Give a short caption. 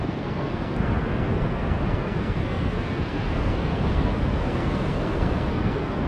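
Ocean surf breaking steadily on a sandy beach, with wind buffeting the microphone.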